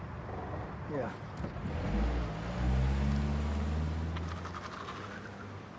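Car engine running, a low drone that swells about two seconds in and fades out near five seconds.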